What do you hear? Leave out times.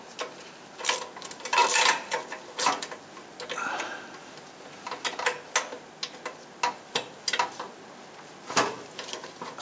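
Ratchet clicking in short runs, with metal clinks of the socket and tool, as an O2 sensor socket unscrews an upstream oxygen sensor whose threads have already been broken free.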